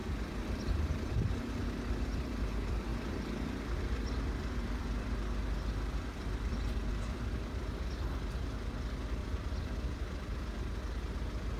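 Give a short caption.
Steady low rumble of road vehicles idling, held at a closed level crossing.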